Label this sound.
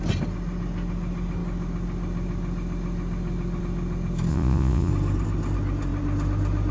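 tractor engine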